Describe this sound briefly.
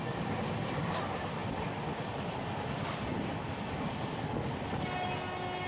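Deccan Queen Express running on the rails, a steady rumble with the wheels clacking over rail joints.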